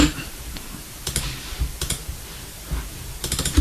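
Computer keyboard keys clicking in a few short bursts of typing with pauses between, the busiest and loudest burst near the end.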